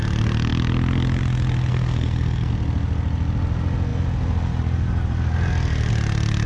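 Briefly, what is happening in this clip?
Arctic Cat 450 ATV's single-cylinder engine revving up and easing off over and over as it spins donuts in mud and snow. Each rev comes with a hiss of slush and mud flung from the spinning tyres.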